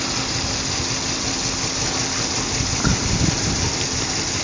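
Model elbow engine ticking over slowly on about 20 psi: a steady hiss of its exhaust and running. A brief low rumble about three seconds in.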